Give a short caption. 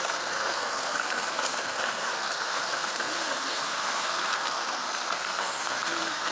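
G-scale model train running along its track, heard from the train itself: a steady rattling hiss with scattered small clicks from the wheels and rails.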